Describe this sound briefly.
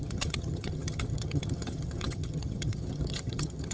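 Wood fire burning, crackling with sharp irregular pops over a steady low rumble.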